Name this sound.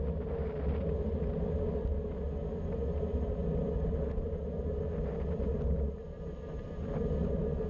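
wind noise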